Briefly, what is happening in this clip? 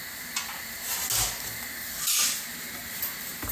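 Brief kitchen handling noises over quiet room tone.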